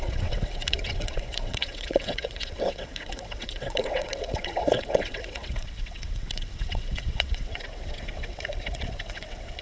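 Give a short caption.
Water heard through a submerged camera: a steady sloshing, bubbling hiss with scattered sharp clicks and crackles and a few short swells of water noise.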